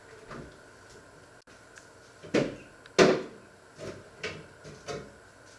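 About half a dozen knocks and clunks of things being handled in a kitchen, the two loudest close together about two and a half to three seconds in.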